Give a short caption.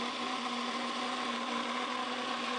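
Husqvarna Aspire battery mini chainsaw running flat out while cutting through a 3-by-3-inch piece of softwood, a steady motor-and-chain whine.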